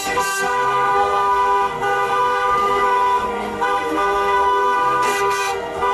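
Car horn held down in celebratory honking, a steady blaring two-tone note with only brief dips. A short high falling squeal sounds near the start and again a little after five seconds in.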